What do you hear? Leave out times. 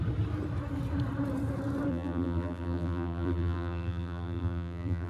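Vehicle noise: a steady hum whose pitch wavers slowly, over a constant low road and wind rumble.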